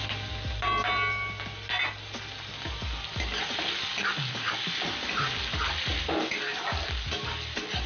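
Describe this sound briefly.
Sliced onions sizzling in hot oil in a metal karahi, stirred with a spatula that scrapes and knocks against the pan in frequent short clicks.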